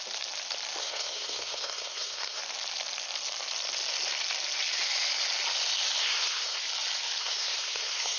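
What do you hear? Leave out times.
Rat meat sizzling steadily in hot oil in a frying pan, with occasional small clicks as the pieces are turned with chopsticks.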